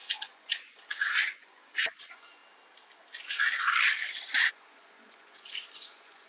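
Centy die-cast Suzuki Swift toy car's pull-back motor: clicks and short scratchy rasps as the car is pressed down and dragged back on a marble floor, then a denser buzzing whirr of about a second as it is let go and runs off, ending in a sharp click.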